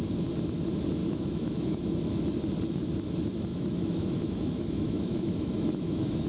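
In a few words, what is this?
jet engine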